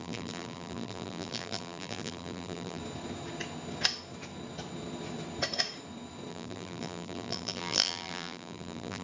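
A few sharp metal clinks and clanks of a hand wrench working the steel clamp bolts on a lathe faceplate, the loudest about three and a half and seven and a half seconds in, over a steady low machine-shop hum.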